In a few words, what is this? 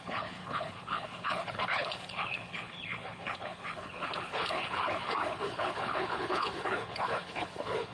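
dog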